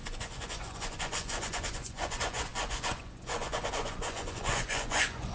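Paintbrush scrubbing acrylic paint across a stretched canvas in quick back-and-forth strokes: scumbling. There are two brief pauses in the stroking.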